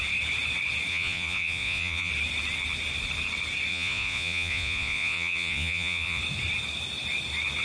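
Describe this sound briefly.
Continuous high-pitched chorus of calling frogs and insects, steady and unbroken. Underneath are faint, irregular low rustles and knocks from paper being handled and folded.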